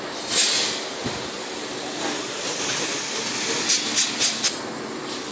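Compressed-air paint spray gun hissing as it sprays paint, with several short, louder bursts of air as the trigger is pulled, three close together about four seconds in.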